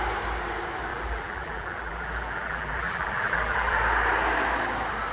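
Road traffic: cars passing on the street, a steady rush of tyre and engine noise that is loudest at the start and swells again about two-thirds of the way through, then cuts off suddenly at the end.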